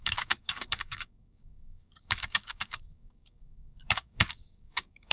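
Typing on a computer keyboard: a quick run of keystrokes, a pause of about a second, another short run, then a few separate key presses near the end.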